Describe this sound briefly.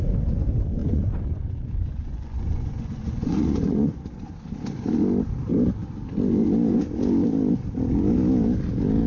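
Dirt bike engine being ridden, its pitch rising and falling continuously with the throttle, dropping away briefly a few times.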